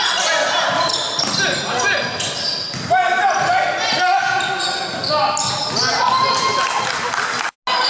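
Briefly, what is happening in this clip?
Basketball game in a gym hall: a ball bouncing on the hardwood floor among players' indistinct shouts and calls, all echoing.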